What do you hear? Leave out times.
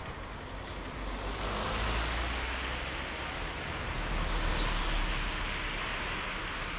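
Road vehicles passing one after another on a wet road, each swelling and fading with tyre hiss and engine rumble, about six pass-bys in all.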